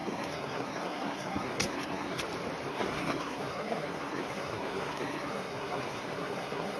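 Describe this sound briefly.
Small mountain creek running over a rocky bed: a steady rush of flowing water, with a few faint clicks.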